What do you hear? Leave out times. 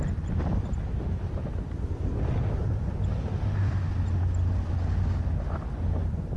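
Wind rushing over the camera's microphone during a tandem paraglider flight: a loud, steady low rumble that swells and eases with the airflow.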